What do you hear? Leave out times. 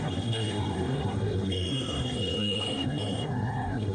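Motorcycle engine running steadily at speed close by, with people shouting over it at intervals.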